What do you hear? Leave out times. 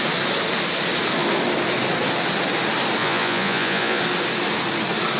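Steady, even hiss of a Boumatic rotary milking parlour's machinery running.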